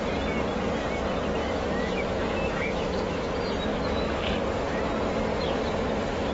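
Steady drone of freight locomotives standing at idle, with small birds chirping now and then.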